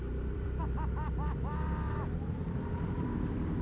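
Can-Am Renegade XMR 1000R ATV's V-twin engine running under throttle on a trail through an SLG Sniper slip-on exhaust. Its note changes about two seconds in, and a short run of pitched rising-and-falling calls sounds over it about a second in.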